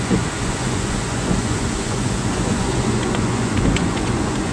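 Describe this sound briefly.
Steady road noise inside a moving car: tyres on a wet road and a low rumble from the car, with a few light knocks.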